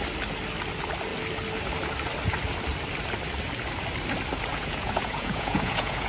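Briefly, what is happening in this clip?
Steady sound of running, splashing water, with a few faint ticks over it.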